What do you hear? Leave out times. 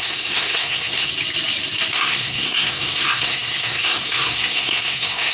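A steady hiss, with faint clicks and scrapes of a metal spoon scooping fruit cocktail out of a tin can.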